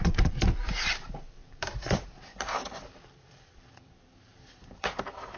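A plastic ruler and a small metal mechanical pencil being handled and set down on a desk. Rubbing and clatter in the first second, then single sharp knocks about two seconds and five seconds in.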